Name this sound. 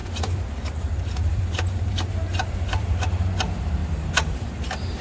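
hand tool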